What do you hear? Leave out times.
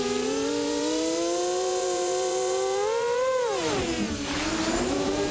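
Drone's electric motors and propellers whining steadily, the pitch rising and falling with the throttle.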